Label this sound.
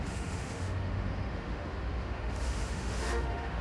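comb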